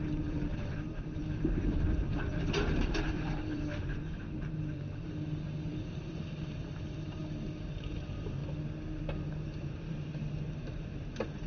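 Komatsu 350 hydraulic excavator's diesel engine running steadily under load, heard from inside the cab as the machine digs and swings. A cluster of knocks and clanks about two and a half seconds in, and two single sharp clicks later.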